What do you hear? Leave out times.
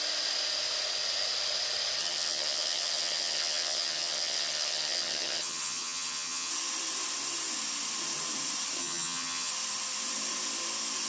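Electric belt sander running with a rusty steel dagger blade pressed against the abrasive belt, grinding the rust off in a steady whine and rasp.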